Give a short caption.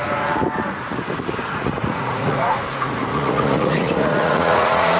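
Cars running hard around a racing circuit, their engines revving up through the gears, the pitch climbing and dropping back again and again at each shift.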